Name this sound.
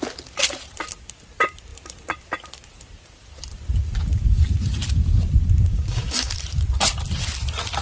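pouring water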